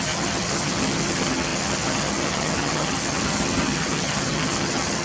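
Steady rain falling outside, heard from indoors as an even, unbroken hiss.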